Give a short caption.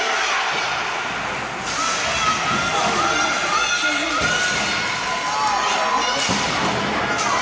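Youth ice hockey in a rink: spectators talking and calling out over the play, with a few sharp thuds of the puck and players hitting the boards.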